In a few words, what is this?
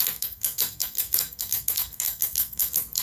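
tourbillon mechanism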